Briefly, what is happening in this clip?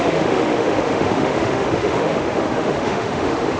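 Steady rushing noise of wind and sea surf breaking on the bridge piers, with a diesel-hauled passenger train crossing slowly, blended into it.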